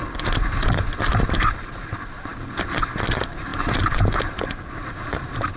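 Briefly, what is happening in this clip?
Mountain bike rattling and clattering over a rocky descent, tyres knocking on stones and loose dirt.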